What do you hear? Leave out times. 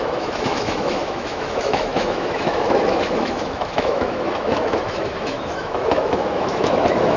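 Wooden narrow-gauge passenger coaches rolling past, their wheels clicking over the rail joints.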